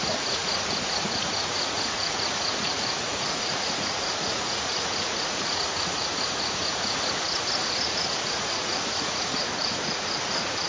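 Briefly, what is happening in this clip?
Evening insect chorus: insects chirping in a steady, fast-pulsing high trill over a background hiss.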